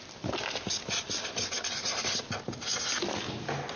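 A cardboard box being handled by hands: light scratching and rubbing with many short clicks and taps.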